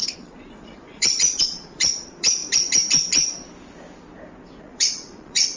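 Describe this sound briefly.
Lutino peach-faced lovebirds chirping: sharp, high-pitched chirps in quick clusters, with short pauses between the runs.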